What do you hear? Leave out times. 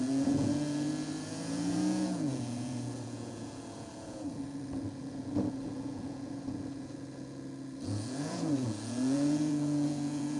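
Seat Ibiza's engine running through repeated rise-and-fall cycles of revs as the car accelerates and changes gear, sped up, with a steady hiss of wind and road noise over it.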